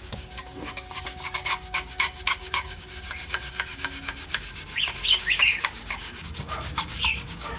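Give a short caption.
A toothbrush scrubbing plastic and metal fan parts in a basin of soapy water, with quick rubbing strokes and short wet bursts scattered throughout.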